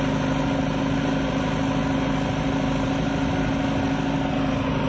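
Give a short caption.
Diesel engine of a JCB 3DX backhoe loader running close by.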